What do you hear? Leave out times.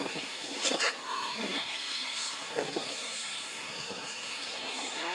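Background crowd voices.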